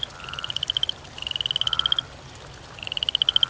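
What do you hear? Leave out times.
A frog croaking over and over.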